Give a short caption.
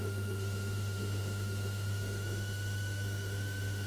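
Piper Archer cockpit intercom audio while taxiing: a steady hiss and low hum.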